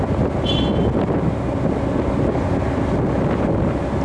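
Wind buffeting the microphone on the open deck of a ferry, over the steady low drone of the ship's engines, with a brief high chirp about a second in.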